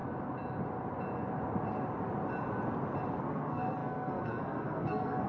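Train running toward the listener with a steady rumble, and a bell ringing at an even pace, about one and a half strokes a second.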